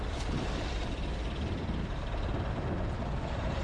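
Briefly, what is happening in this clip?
Fishing boat's engine running with a steady low rumble, mixed with wind on the microphone.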